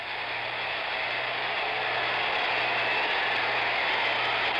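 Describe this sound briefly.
Stadium crowd cheering, swelling steadily louder, heard through an old, hissy broadcast recording with a low steady hum underneath.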